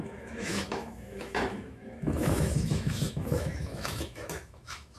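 Close-up eating sounds: slurping strands of seasoned greens in off chopsticks, then wet chewing and lip smacks in short irregular bursts. A sharp click about five seconds in.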